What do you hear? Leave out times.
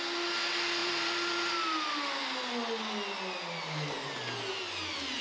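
Handheld electric router on a router sled, running steadily as it planes an epoxy-and-wood slab door.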